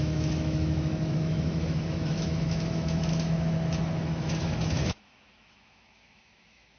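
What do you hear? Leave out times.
Car driving, its engine and road noise steady and loud as heard from inside the cabin. The noise comes in two long stretches.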